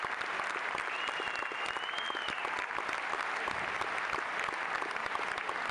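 Audience applauding, a dense steady clapping, with one high whistle from the crowd that rises slightly and falls away, starting about half a second in and lasting over a second.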